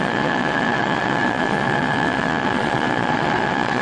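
Class 221 Super Voyager diesel-electric train standing at the platform with its underfloor diesel engines idling: a steady hum with a constant high whine.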